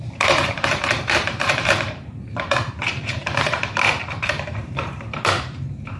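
A blue plastic toy truck rattling and clicking rapidly as a cat paws and mouths it on a tile floor, in two runs of about two seconds each, then one sharp click near the end.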